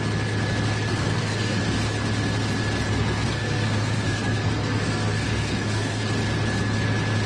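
Pilot boat's engines running in a steady low drone, with rushing water and wind noise and a thin steady whine above it.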